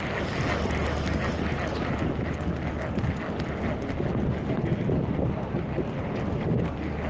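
Wind buffeting the microphone: a steady rushing noise with irregular low thumps, the strongest near the end.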